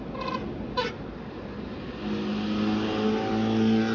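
A car engine is revved and held at steady high revs for about two seconds, growing louder, then cuts off suddenly. Two brief high squeaks come about half a second in, over steady road noise.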